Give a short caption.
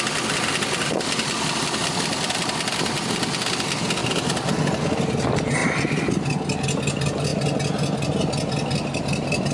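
Volvo Penta 5.7GSi fuel-injected V8 marine engine running steadily at idle.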